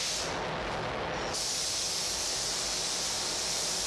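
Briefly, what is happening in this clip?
Gravity-feed paint spray gun on compressed air hissing steadily as it sprays paint onto a car's body panel.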